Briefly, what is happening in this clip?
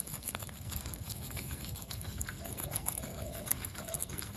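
Guinea pigs crunching and chewing raw carrot slices: a rapid, irregular run of crisp crunches, with short soft calls now and then.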